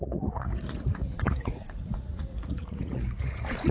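Underwater sound from a submerged GoPro: a heavy low rumble of churning water with many short clicks and bubble pops, and a faint tone sliding slowly downward through the middle.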